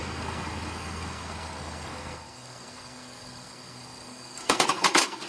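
Wind buffeting the microphone with a low rumble that eases off about two seconds in, over a steady high insect trill. Near the end comes a quick flurry of sharp clacks as the copper post-light fixture is fumbled against its mount and nearly dropped.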